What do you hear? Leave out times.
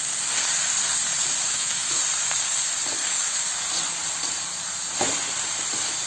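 Genjer (yellow velvetleaf) greens with green chilies and anchovies sizzling steadily in oil in a wok, just added and being stir-fried. A metal spatula scrapes and knocks against the pan.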